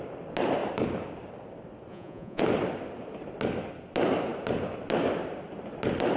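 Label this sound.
firework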